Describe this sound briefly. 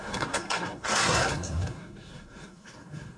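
Harnessed draft horses moving about in a barn: scattered knocks, scuffs and rustles.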